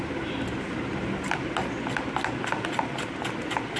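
Steel spoon beating pancake batter in a plate, first a soft stirring, then, from about one and a half seconds in, the spoon clicking against the plate about three to four times a second.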